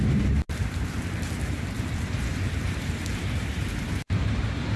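Steady hiss of falling wet snow, like light rain, with a low wind rumble on the microphone at the start and again near the end. The sound drops out abruptly twice, briefly, where clips are joined.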